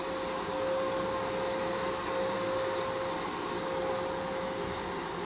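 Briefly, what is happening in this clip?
A small machine running steadily: a constant hum with one steady whine over it and no change in pitch.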